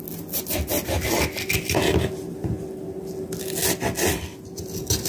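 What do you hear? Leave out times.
Chef's knife slicing mini sweet peppers into strips on a bamboo cutting board: several runs of quick cuts and taps of the blade on the wood, with short pauses between.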